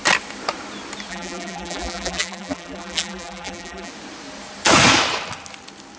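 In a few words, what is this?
shotgun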